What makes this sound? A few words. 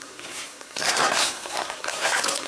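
rustling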